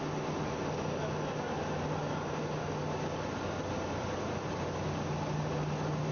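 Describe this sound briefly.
Kraft paper making machine and its electric drive motors running.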